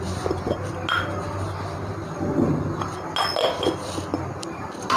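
Sharp metallic clicks and clinks, some ringing briefly, from a small steel tempering pan of mustard and cumin seeds frying in hot oil, with its resting spoon. A quick cluster of three comes a little past the middle and a louder one near the end.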